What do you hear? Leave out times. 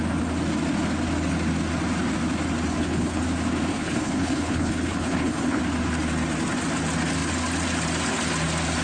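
Kubota rice combine harvester's diesel engine running steadily at an even speed, a constant low hum.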